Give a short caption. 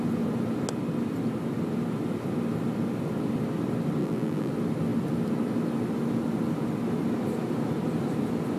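Steady cabin noise of an Airbus A320 in flight, heard inside the cabin at a window seat beside the wing engine.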